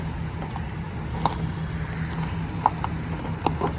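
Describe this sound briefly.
Chevrolet Silverado pickup's engine running at low speed as the truck rolls slowly over gravel, with the tyres crunching and popping on the stones in scattered clicks over a steady low hum.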